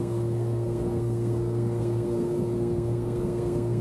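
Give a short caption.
Outboard motor of an inflatable boat running steadily at speed.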